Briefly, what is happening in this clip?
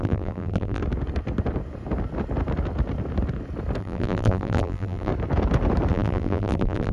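Wind buffeting the microphone of a moving vehicle, a steady low rumble broken by frequent crackling pops, with the vehicle's running noise underneath.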